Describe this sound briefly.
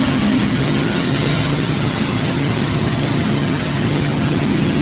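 Steady road traffic noise: a continuous hiss of passing vehicles with a low engine hum. An engine tone rises and swells late on.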